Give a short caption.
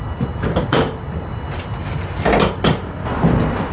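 A car's plastic front bumper cover being worked loose and pulled off by hand: a series of scattered clicks and knocks as its clips and fasteners let go.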